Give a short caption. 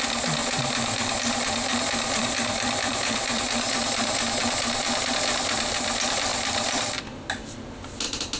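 Vintage Bernina sewing machine stitching a continuous zigzag at an even pace, a rapid steady ticking with no break in the rhythm.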